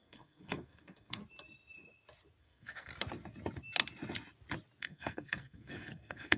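Scattered small clicks, taps and scrapes of a metal strainer fitting being screwed onto a rain barrel's brass spigot by hand, sparse at first and busier from about halfway on. A steady high insect drone runs underneath.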